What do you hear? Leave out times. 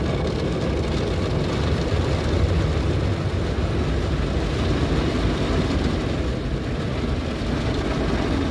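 Spinning cloth brushes and water spray of a PDQ Tandem SurfLine automatic car wash scrubbing the car, heard from inside the cabin as a steady, deep wash of noise.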